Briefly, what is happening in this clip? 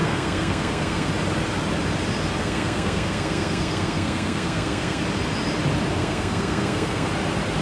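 CNC router spindle milling grooves into a wooden panel: a steady machine whir with an even rush of cutting noise and a constant low hum.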